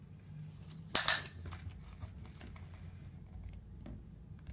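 Handling noise of a plastic-covered diamond painting canvas and a soft tape measure being laid across it: one sharp crackle about a second in, then faint rustles and light clicks.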